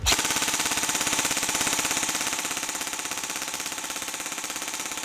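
Electric airsoft carbine (Evolution EVO Ultra Lite Carbine PDW) firing one continuous full-auto burst to empty the magazine: a fast, even rattle of the motor and gearbox cycling at about 17 rounds a second, starting about a quarter of a second in.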